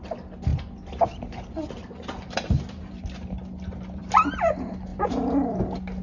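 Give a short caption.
Two-week-old puppies whimpering and squeaking in short high cries.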